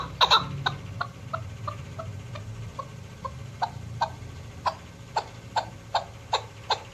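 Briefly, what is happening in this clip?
Female chukar partridge (chakor) calling.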